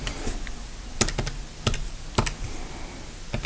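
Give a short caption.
Calculator keys being pressed: a dozen or so faint, irregularly spaced clicks as a number is keyed in.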